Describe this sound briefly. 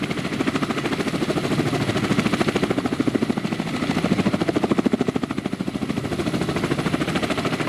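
Kamov Ka-32 coaxial helicopter running steadily on the ground, its twin turboshaft engines and two counter-rotating rotors turning, with a rapid even rotor chop over the engine noise and a thin high whine.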